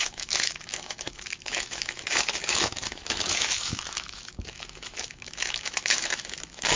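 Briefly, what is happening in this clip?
Foil wrapper of a Panini Prizm football card pack crinkling in irregular bursts as it is handled.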